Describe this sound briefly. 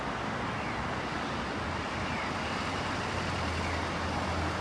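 Road traffic running steadily.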